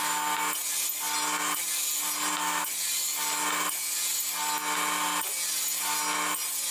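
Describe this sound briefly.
Table saw with a 60-tooth finishing blade running continuously while slicing 3/8-inch pieces off a block of softwood in repeated passes, the cutting noise swelling and easing with each pass in an even rhythm.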